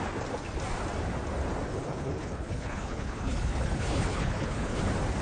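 Steady heavy rain with a low rumble of thunder underneath, the rumble swelling about three and a half seconds in.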